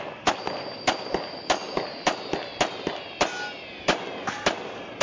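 Glock 35 pistol in .40 S&W firing a fast, uneven string of about a dozen shots, roughly one every half second.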